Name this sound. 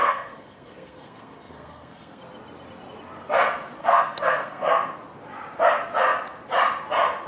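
dog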